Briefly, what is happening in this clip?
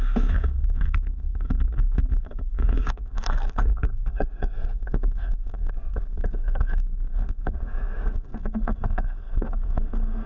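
GoPro HERO3 Black in its waterproof housing being handled on a wooden pole and pushed down into the water of an ice-fishing hole: heavy rumbling handling noise with many knocks and scrapes.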